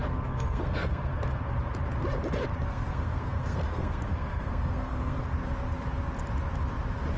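Steady low rumble with a faint steady hum, and a few light clicks and rustles, about a half, two and a half and three and a half seconds in, as a hand-held bass hangs from a lip gripper.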